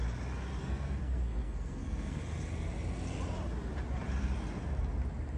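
Low, steady rumble of van engines running close by.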